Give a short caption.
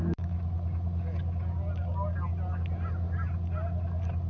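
A steady low rumble with faint distant voices.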